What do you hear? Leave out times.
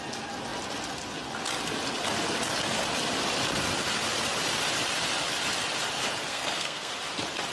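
Heavy storm rain and wind hissing, full of small clicks and rattles.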